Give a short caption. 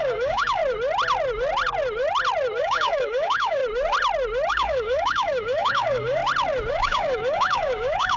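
Emergency vehicle siren on a fast yelp.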